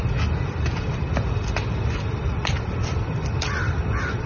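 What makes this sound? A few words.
bird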